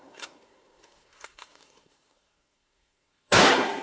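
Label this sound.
rifle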